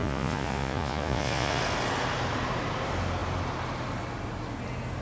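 A V8 engine idling with a steady low hum, most likely the 1966 Ford Thunderbird's own. A brief swell of rushing noise rises and fades about one and a half to two and a half seconds in.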